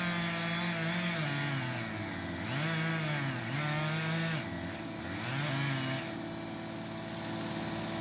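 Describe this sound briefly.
Chainsaw cutting at the base of a standing tree trunk, its engine pitch rising and dipping again and again as the bar bites into the wood.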